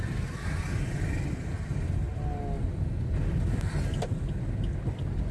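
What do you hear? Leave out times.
Heavy road traffic heard from a moving vehicle: a steady low rumble of engines and tyres from the motorcycles and cars crowding the road.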